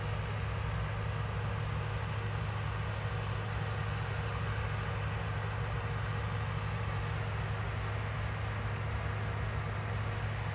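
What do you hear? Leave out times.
New Holland combine harvester running steadily at work, a low, even drone.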